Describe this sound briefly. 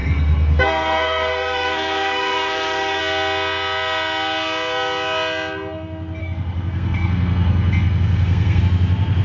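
EMD SD40T-2 'tunnel motor' diesel locomotive working hard under load with a steady low rumble as it passes, while its multi-chime air horn sounds two long blasts.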